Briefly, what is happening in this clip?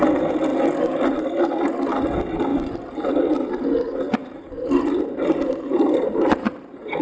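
Riding noise from a moving bicycle, picked up by a camera mounted on the bike: a steady rush of wind and tyre noise with scattered rattles and clicks from the bike's frame and fittings.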